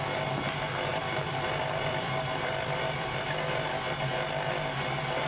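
KitchenAid Artisan stand mixer running steadily at low speed, its flat beater working flour into cookie dough: an even motor hum with a constant high whine.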